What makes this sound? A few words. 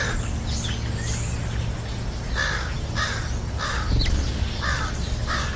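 crow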